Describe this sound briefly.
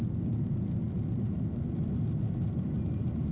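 Boeing 737-800's CFM56-7B jet engines at takeoff thrust heard from inside the cabin: a loud, steady low rumble through the climb-out.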